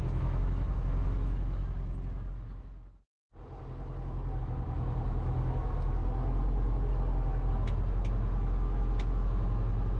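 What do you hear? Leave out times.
Kubota tractor's diesel engine running steadily under load, heard from inside the cab, with its PTO-driven orchard sprayer running.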